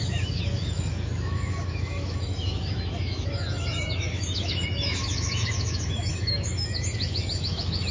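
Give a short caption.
A countryside bird chorus: many birds chirping and singing at once, with repeated rapid trills, over a steady low rumble.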